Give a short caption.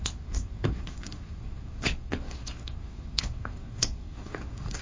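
Hands kneading and pressing slime mixed with crushed eyeshadow: irregular sticky pops and crackles.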